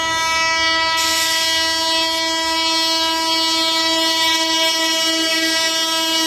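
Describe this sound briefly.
An Indian express train's horn held in one long, loud blast as the train runs through the station at speed.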